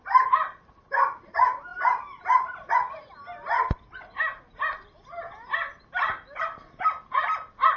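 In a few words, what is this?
dog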